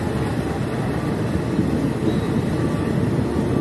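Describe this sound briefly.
Passenger train running slowly, heard from inside a carriage: a steady low rumble of the wheels and running gear on the track.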